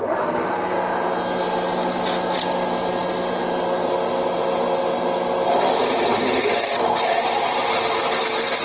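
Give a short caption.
Milling machine spindle driving a 17/32 in twist drill into a cast vise body, drilling the tap-size hole for a 5/8-11 thread: a steady spindle whine under a scratchy cutting noise with rapid chip ticks.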